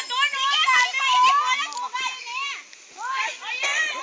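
Several young people's high-pitched voices shouting and squealing over one another during an outdoor game, with a short lull about three seconds in.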